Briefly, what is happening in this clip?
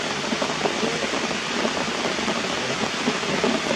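Steady rain falling on leaves and rocks, an even hiss.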